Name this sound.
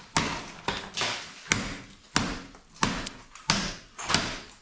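hammer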